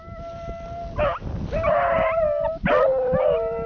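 A pack of rabbit-hunting dogs baying together, several long drawn-out howls overlapping, with more voices joining about one and a half seconds in: the dogs giving voice as they run a rabbit's trail.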